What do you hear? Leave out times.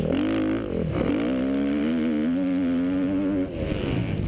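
Motocross dirt bike engine heard from the rider's helmet camera, its pitch rising and falling over and over as the rider accelerates, shifts and backs off through the corners.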